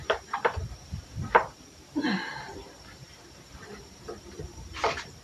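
A few short, scattered scrapes and knocks as a plastic fan grille is scrubbed and handled with a sponge.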